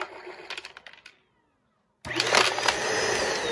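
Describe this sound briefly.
Vacuum cleaner with a lit brushroll head running steadily on carpet.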